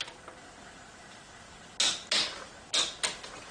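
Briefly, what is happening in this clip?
Hand socket ratchet clicking as the transmission frame bolts are snugged up: scattered single clicks and short runs.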